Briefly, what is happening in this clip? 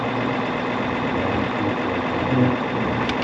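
Boat motor running steadily with an even hum.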